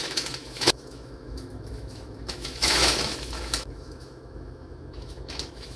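Hydrated white millet poured from a plastic scoop into a plastic spawn bag: a rushing hiss of grain with the bag rustling, in two pours, one at the start and another about two and a half seconds in, with a sharp click between them.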